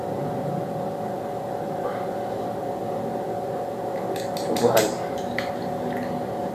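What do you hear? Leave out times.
A steady background hum, with a few faint clicks and knocks from an air rifle being handled and shouldered.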